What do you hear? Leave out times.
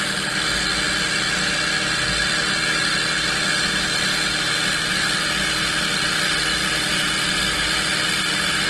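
Tractor-drawn airblast orchard sprayer and its tractor running steadily, the fan's drone and the engine blending into one even, loud noise while it sprays oil on apple trees.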